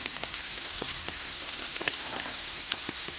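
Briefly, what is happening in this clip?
Steady rain falling on leaves: an even hiss with many separate drops landing close by, a few of them louder than the rest.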